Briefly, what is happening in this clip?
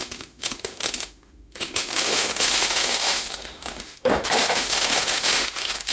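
Packaging crinkling and rustling in irregular spells as watches are handled and laid out on a table.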